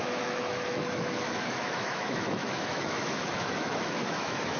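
Tornado wind rushing in a loud, steady noise that buffets the phone's microphone, with a steady whistle-like tone for the first second and a half.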